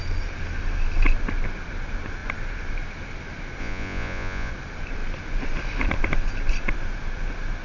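Wind rumbling on an action-camera microphone, with scattered sharp clicks and ticks, a cluster of them near the end, from a fishing rod and reel being worked while fighting a hooked fish.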